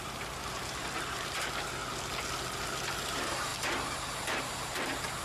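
Fire engine pump running with a steady hum under the hiss of water spraying from a hose. From about one and a half seconds in comes a series of knocks, closer together towards the end.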